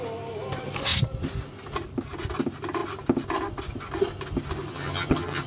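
A TEAC portable CD player switched on after repair: a steady low buzz with many short clicks and taps from its buttons and case.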